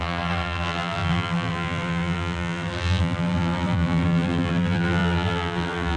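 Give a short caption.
Steady outdoor background rumble with a light hiss.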